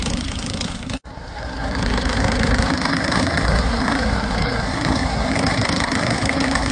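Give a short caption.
Snowblower engine running steadily under load while clearing deep snow.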